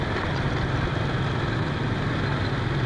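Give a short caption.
Motor scooter riding through busy motorbike traffic: a steady engine and road rumble, with the short toots of motorbike horns at times.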